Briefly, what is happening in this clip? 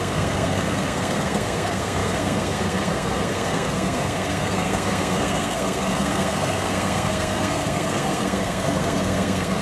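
Kubota DC-70 crawler rice combine harvester, its diesel engine and machinery running steadily as it drives into the rice and cuts.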